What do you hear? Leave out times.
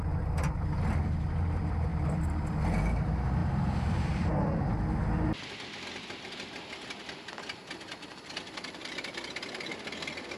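Replacement engine in a Chevrolet G-506 army truck running just after starting.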